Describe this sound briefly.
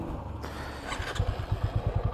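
Motorcycle engine running with an even low putter.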